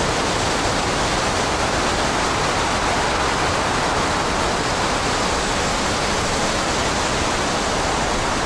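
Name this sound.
storm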